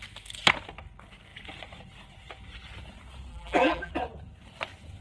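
Plastic bubble wrap rustling and crinkling as it is handled and pulled off a phone case, with a sharp click about half a second in and a louder crinkling burst about three and a half seconds in.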